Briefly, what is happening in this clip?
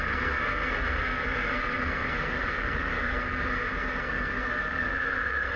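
Derbi Senda Xtreme 50's two-stroke 50 cc engine pulling the bike along the road.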